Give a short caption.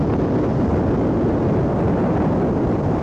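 Loud, steady rush of wind and road noise from a car travelling at freeway speed, heard from inside the car.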